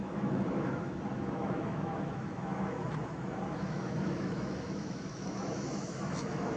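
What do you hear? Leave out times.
Boeing 787-8 airliner's twin jet engines at climb power just after takeoff: a steady, loud low rumble.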